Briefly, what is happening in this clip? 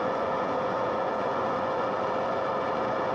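Klarstein air fryer running at 230 °C. Its fan makes a steady whooshing noise with a constant mid-pitched hum.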